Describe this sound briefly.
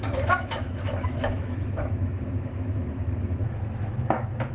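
A whisk stirring thick green tea batter in a stainless steel saucepan, with quick clicks and scrapes of the wires against the pan.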